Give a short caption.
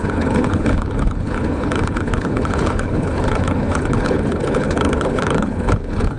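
Milan SL velomobile rolling at speed: a steady low rumble of tyres on the road and rushing air, heard through its fairing shell.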